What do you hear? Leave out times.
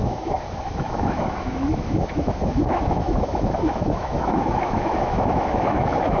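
Wind buffeting the microphone over the low wash of the sea around a small boat at drift, uneven and gusty.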